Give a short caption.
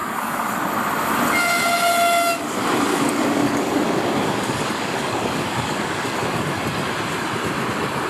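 ChS4 electric locomotive and its train of passenger coaches passing, with a steady rolling noise of wheels on the rails.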